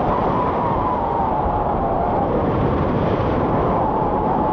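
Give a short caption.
Airflow rushing and buffeting over an action camera's microphone during a tandem paraglider flight, a loud, steady roar with a faint whistle wavering up and down in pitch.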